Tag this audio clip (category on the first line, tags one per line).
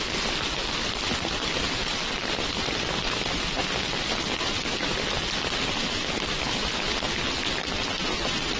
Soundscapes > Nature
natural-soundscape
phenological-recording